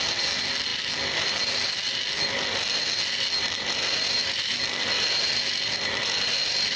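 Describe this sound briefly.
Rotary die grinder running with a steady high whine, its burr grinding out the port of an aluminium motorcycle cylinder head.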